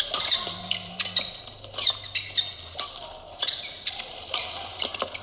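Badminton doubles rally: racket strings striking the shuttlecock in quick, irregular exchanges, and players' shoes squeaking on the court mat.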